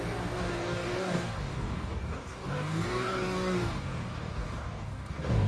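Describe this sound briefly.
Can-Am Maverick X3's Rotax 900 turbocharged three-cylinder engine running hard under load.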